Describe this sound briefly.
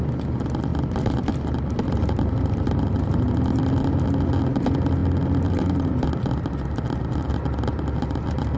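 Detroit Diesel Series 60 inline-six diesel engine of a 2002 MCI D4000 coach, heard from the rear seats, running steadily under way.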